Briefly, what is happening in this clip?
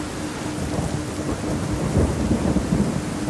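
Steady rain falling, with rolls of thunder rumbling through it.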